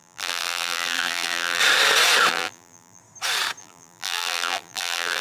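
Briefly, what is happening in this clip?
Battery-powered Saker 4-inch mini chainsaw cutting a 3-inch honeysuckle branch.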